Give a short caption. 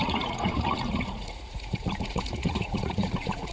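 Underwater sound picked up by a diving camera: a steady crackling and bubbling of water.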